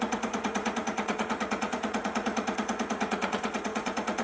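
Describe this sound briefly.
A fly cutter on a mini vertical mill taking a facing cut across a mild steel bar.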